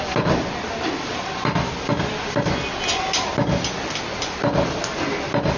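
A butcher's large knife chopping through meat into a wooden stump block: seven sharp chops at an uneven pace.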